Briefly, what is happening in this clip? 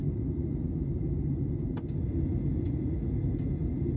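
Steady low rumble of a Boeing 737-800's cabin in flight: airflow over the fuselage and the drone of its CFM56-7B engines, heard from a window seat behind the wing.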